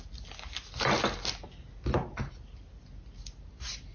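Packaging crinkled and rustled by hand in a few short bursts, the loudest about half a second in.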